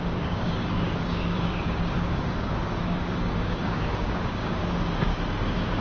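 Airport outdoor ambience: a steady low hum over a constant wash of distant vehicle noise.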